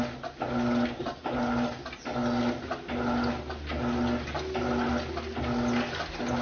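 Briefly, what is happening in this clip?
Electrolux LCA 12 kg top-loading washing machine agitating a load in water.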